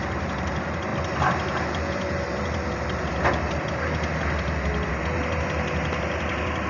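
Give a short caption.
Crawler excavators' diesel engines running steadily while digging.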